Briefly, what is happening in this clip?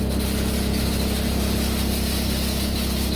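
Electric-motor-driven combined hammer mill and disk mill running steadily while grinding charcoal into powder.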